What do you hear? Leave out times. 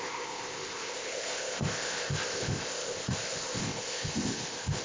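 Chopped raw jackfruit dropped into hot oil with onion, tomato and spices in an aluminium pressure cooker, setting off a sizzle that starts suddenly and carries on steadily.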